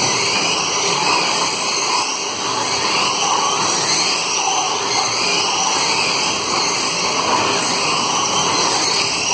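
Several 1/24-scale Formula Truck slot cars racing around a multi-lane track, their small electric motors whining and rising and falling in pitch as they accelerate down the straights and brake into the corners.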